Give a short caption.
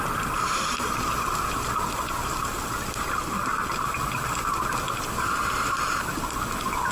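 Underwater reef ambience heard through a camera housing.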